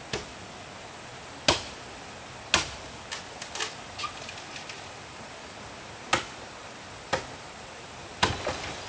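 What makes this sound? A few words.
wood chopping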